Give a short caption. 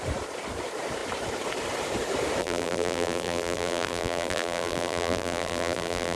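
Surf breaking and washing up a sandy beach: a steady, even rush of waves.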